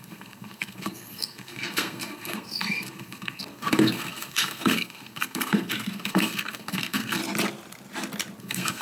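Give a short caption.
Screwdriver turning screws out of a tire inflator's plastic casing, with the case handled on a wooden table.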